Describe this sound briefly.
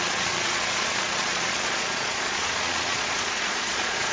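Pontoon boat's outboard motor running steadily while cruising, over an even hiss.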